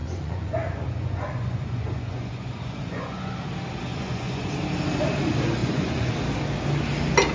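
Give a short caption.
A steady low machine hum with light metal clinks as parts are fitted by hand onto a crankshaft's front end in a lathe chuck.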